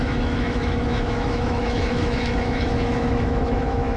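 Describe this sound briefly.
Benelli TNT600i's inline-four engine and exhaust running at a steady cruise, the pitch holding nearly constant with only a slight rise and fall. Heavy wind noise on the microphone underneath.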